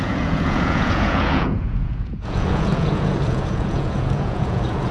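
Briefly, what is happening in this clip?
Wind buffeting the microphone of a handlebar-mounted action camera on a moving bicycle, heard as a steady low rumble with road noise.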